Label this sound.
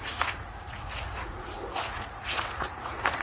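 ground scuffing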